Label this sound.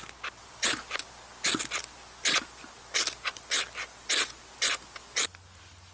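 campfire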